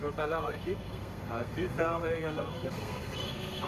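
Voices talking, in several short stretches, over the steady hum of street traffic.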